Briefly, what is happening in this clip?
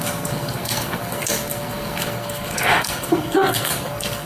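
Close-up eating sounds from two people: chewing of cold noodles and rice cakes, with scattered small clicks of chopsticks against bowls.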